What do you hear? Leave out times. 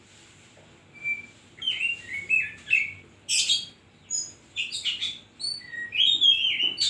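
Caged Oriental magpie-robin (kacer) singing in full, loud voice: rapid runs of sharp chirps and whistled notes in bursts, with brief pauses between phrases.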